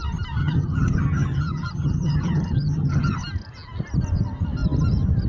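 A flock of greater white-fronted geese calling in flight: many short calls overlapping in a continuous chorus, over a low rumble.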